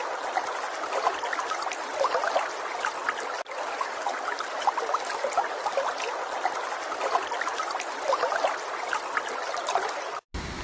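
Floodwater rushing and churning in a swollen river, a steady wash of water noise with many small splashes through it. It cuts off suddenly near the end.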